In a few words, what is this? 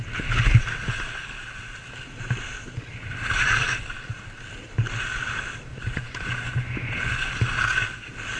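skis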